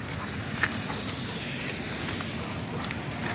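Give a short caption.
Steady outdoor noise of wind on the microphone and road traffic, broken by a few sharp knocks.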